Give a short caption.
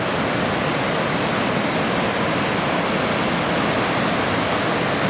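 Spray River rapids rushing over rocks.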